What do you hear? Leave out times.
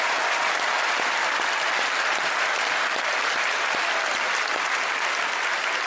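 Large audience applauding steadily, the applause slowly dying down.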